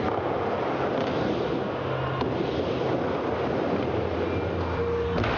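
Loud, steady rumbling of wheels rolling over plywood skatepark ramps, picked up by a moving camera. The sound changes abruptly about five seconds in.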